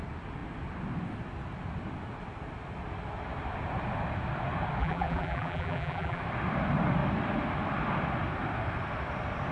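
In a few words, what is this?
jet airliner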